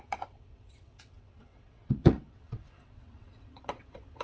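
Hard plastic clicks and taps as a 3D-printed bracket is handled against the case of an Icom IC-705 radio, with one louder knock about two seconds in.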